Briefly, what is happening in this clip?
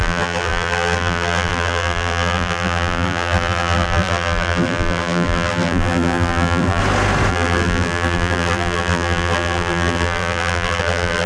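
Mahindra compact tractor's diesel engine running steadily at idle.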